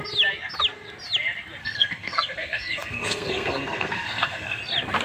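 Chicks peeping: a steady run of short, high peeps, each falling sharply in pitch, about two or three a second.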